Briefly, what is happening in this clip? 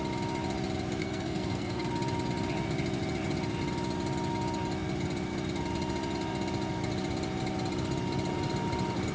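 Airbus A330neo's Rolls-Royce Trent 7000 turbofan engines running on the runway before take-off, heard from behind the jet as a loud, steady rumble.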